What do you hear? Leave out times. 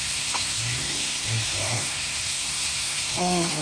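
Fried rice with egg and chopped pork sausage sizzling in a hot stainless-steel pan, stirred and turned with a wooden spatula: a steady sizzle with scrapes and knocks of the spatula against the pan.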